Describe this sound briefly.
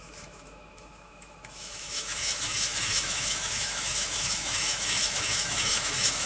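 Round foam ink blending tool scrubbed in quick small strokes over a plastic stencil on paper, inking the design through it.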